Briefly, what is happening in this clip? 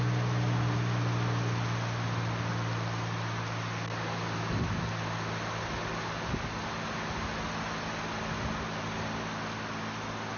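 Piston engine of a propeller-driven biplane droning steadily over a constant hiss of rain.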